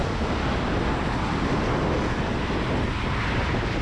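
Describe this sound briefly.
Strong wind blowing across the microphone, a loud, steady rush of noise heaviest in the low end.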